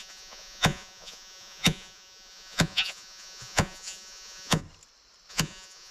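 A long machete-like blade chopping into a standing tree trunk, about one blow a second, eight blows in all, each a sharp crack with a dull thud of the wood.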